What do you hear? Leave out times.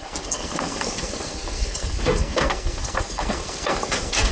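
Side-by-side UTV driving off a wooden-decked flatbed trailer: a steady low engine rumble with a series of clunks and rattles.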